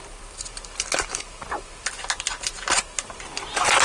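A small wrapper being torn open and handled to take out a mosquito-repellent refill pad: faint crinkling with a few small clicks about a second in and again near the end.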